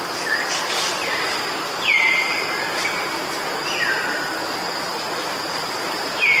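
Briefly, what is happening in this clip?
Forest ambience.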